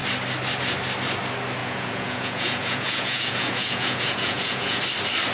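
Watercolour brush strokes on paper: quick short brushing strokes, faint at first and louder and more frequent from about halfway, about three to four a second, as ripple reflections are painted in.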